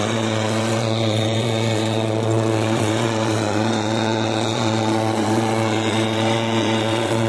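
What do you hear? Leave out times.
Small two-stroke engine of a backpack motorized mist-blower sprayer running at high revs.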